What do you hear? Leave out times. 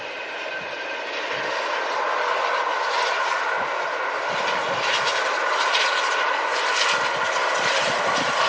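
Three-cylinder Peppercorn A1 Pacific steam locomotive 60163 Tornado hauling a Pullman train at speed.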